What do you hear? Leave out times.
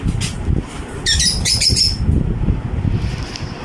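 Lovebirds giving shrill, high chirps.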